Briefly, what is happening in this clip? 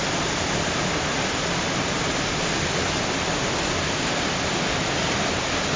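Inversnaid waterfall: water falling over rock into a pool, a loud, steady, unbroken rush.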